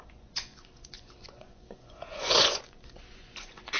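Close-miked chewing and biting of juicy fresh pineapple: scattered short wet mouth clicks, with one louder bite lasting about half a second a little past halfway.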